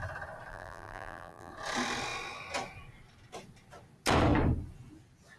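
A buzzy scraping sound for about two seconds, then a short swish, a couple of small clicks and one loud, deep thump about four seconds in.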